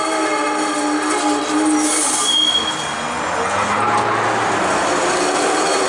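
Canadian Light Rail Vehicle (CLRV) streetcar rounding a tight loop curve, its steel wheels squealing against the rails in several shifting tones. A short hiss comes about one and a half seconds in.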